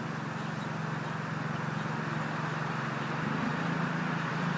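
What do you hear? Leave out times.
A steady low motor hum that holds the same pitch, over a faint even background hiss.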